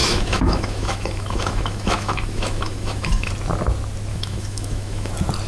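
Chewing and crunching of Caesar salad with croutons and iceberg lettuce, in irregular small crunches, with one louder crunch just under half a second in.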